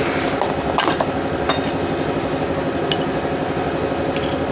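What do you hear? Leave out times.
Hammer blows on a seized car air-conditioning compressor's clutch pulley held in a bench vise, struck to break it free. The sharp metal strikes come in runs.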